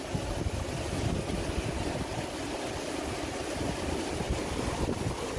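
Rushing water of a fast mountain stream pouring over rocks, a steady noise, with irregular low rumbling from the water and wind on the microphone.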